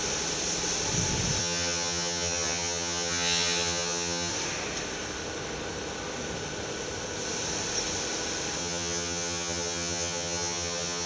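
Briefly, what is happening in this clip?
Steady workshop machinery noise, a low hum under a high hiss, broken by a few short metallic knocks.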